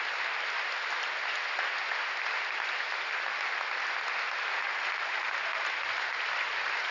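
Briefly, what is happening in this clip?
Large audience applauding steadily in a standing ovation.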